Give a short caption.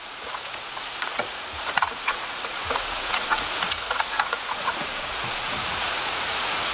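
Steady rain noise, with scattered small clicks and knocks of hands working plastic breather tubes and clips under the hood.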